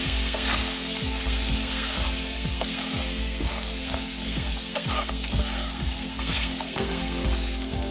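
Potato, cauliflower and peas frying in a spiced oil in a non-stick pan with a steady sizzle, stirred with a wooden spatula that scrapes and knocks against the pan now and then as the ground spices are mixed in.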